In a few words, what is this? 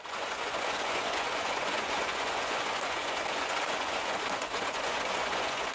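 noise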